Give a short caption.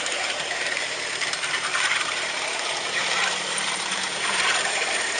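HO-scale model train running along its track, heard close up from a camera riding on the locomotive: a steady mechanical rattle of wheels and gear drive with many small clicks.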